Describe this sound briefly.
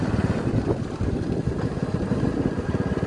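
Motorcycle engine running as it rides over a rough dirt track, its note rising and falling with the throttle, with knocks and rattles from the bumps.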